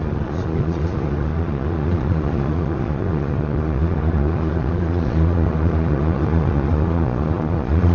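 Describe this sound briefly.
Car cabin noise while driving.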